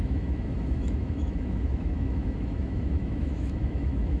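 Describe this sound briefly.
Steady low rumble inside an airliner cabin descending on approach to land, with a faint steady high whine over it.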